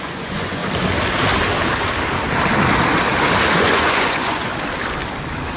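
Waves washing over and draining off shoreline rocks, swelling to a peak about two and a half to three and a half seconds in, with wind buffeting the microphone.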